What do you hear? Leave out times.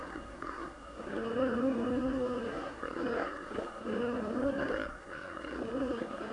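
Enduro motorcycle engine revving hard and easing off again and again while riding a dirt track, its pitch rising and dropping with throttle and gear changes. Steady low wind rumble is on the on-board microphone.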